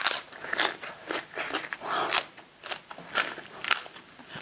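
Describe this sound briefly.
Raw green bell pepper being bitten and chewed.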